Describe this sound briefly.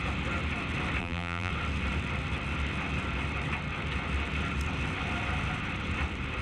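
Onboard sound of a modified race car's carbureted engine running hard at racing speed, a loud, steady rumble.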